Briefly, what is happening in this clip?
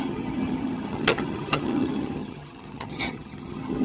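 JCB 3DX backhoe loader's diesel engine working under load, swelling and easing as the machine digs into and lifts brick rubble and soil, with scattered clanks.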